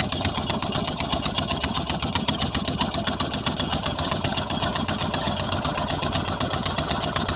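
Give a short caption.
16 hp KAM single-cylinder diesel 'Peter' engine running steadily.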